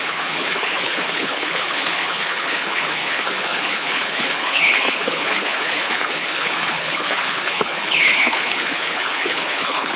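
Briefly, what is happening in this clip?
Steady outdoor background hiss.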